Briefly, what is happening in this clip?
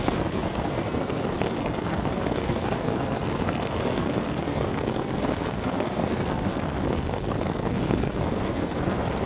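An AH-64D Apache's auxiliary power unit running steadily, an even rushing noise heard inside the cockpit, with the main engines not yet started.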